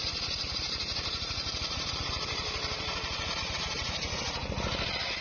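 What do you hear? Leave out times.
Homemade engine-driven circular sawmill running, its large blade ripping acacia logs lengthwise under a steady engine drone.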